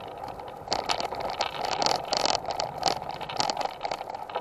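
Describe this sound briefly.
Road noise and frequent sharp rattling from a ride along a rough unpaved dirt lane, the mounted camera jolting over the bumps.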